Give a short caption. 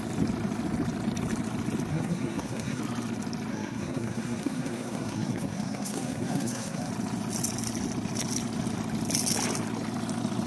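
Outboard motor idling steadily.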